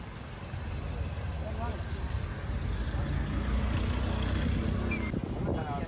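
Low rumble of a motor vehicle's engine swelling louder over several seconds, then falling away sharply just before the end, under the scattered voices of a crowd.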